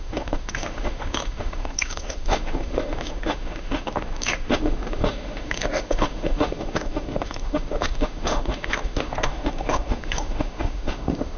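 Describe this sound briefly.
Biting and chewing of whole shell-on prawns: a dense, continuous run of crisp crunches as the shells are bitten through, mixed with wet chewing.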